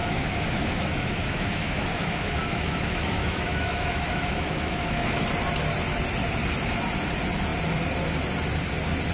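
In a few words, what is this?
bus engine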